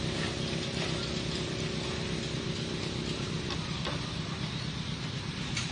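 A steady low mechanical hum, like an engine running at idle, with a few faint light clicks as small bamboo pegs are picked up off a wooden table.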